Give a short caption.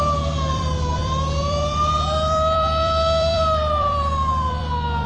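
A river passenger launch's siren-type horn sounding.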